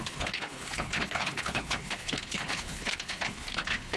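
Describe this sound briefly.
Hail and rain pelting the ground in a storm: a dense, rapid, continuous pattering of small hard impacts.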